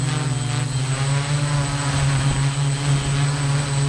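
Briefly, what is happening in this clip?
Hexacopter drone's electric motors and propellers whirring, heard from the camera on board: a loud, steady buzzing hum whose pitch wavers now and then as the motors change speed, with a thin steady high whine over it.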